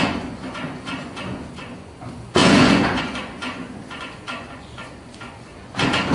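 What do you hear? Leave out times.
Goats butting their horns against a metal pen fence.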